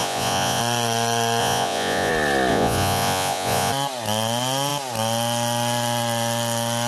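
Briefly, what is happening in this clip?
Two-stroke gasoline chainsaw ripping a plank lengthwise along the grain.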